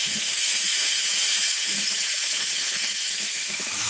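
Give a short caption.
Pieces of fish sizzling steadily as they fry in hot mustard oil in a kadai.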